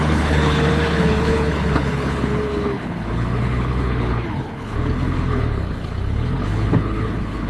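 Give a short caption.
Farm tractor's diesel engine running steadily under load as it drives a rotary tiller through wet paddy mud, growing louder as it comes closer.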